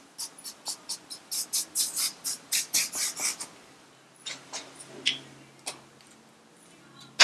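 Felt-tip marker writing on flip-chart paper on an easel: a quick run of short strokes over the first few seconds, a few more after a pause, then a louder sound near the end.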